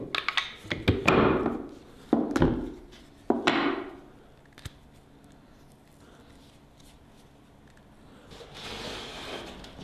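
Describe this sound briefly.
An ink-stick mould being handled by hand.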